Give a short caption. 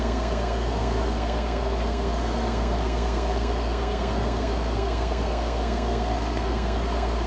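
Steady, unchanging low mechanical hum with hiss.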